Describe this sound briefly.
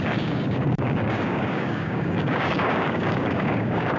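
Loud, steady wind rush buffeting the microphone of a moving vehicle, with the vehicle's running noise underneath.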